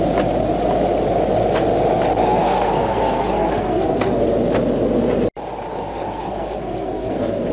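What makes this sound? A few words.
cricket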